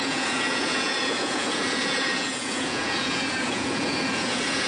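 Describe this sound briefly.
Double-stack intermodal freight train rolling past close by: a steady noise of steel wheels on rail, with high flange squeals coming and going throughout and a few sharp clicks from the wheels and cars.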